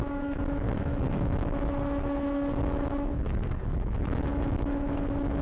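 MEMU electric train running with a loud, steady rumble. A steady humming tone over the rumble drops out for about a second midway, then returns.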